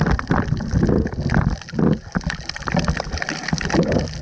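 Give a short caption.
Underwater water noise picked up by a camera in a waterproof housing during a dive.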